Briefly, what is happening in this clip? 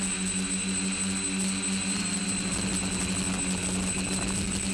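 Quadcopter's electric motors and propellers running with a steady hum and a thin high whine, heard from a camera mounted on the craft, with a rushing noise of air.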